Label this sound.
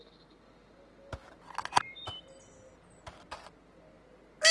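toy trumpet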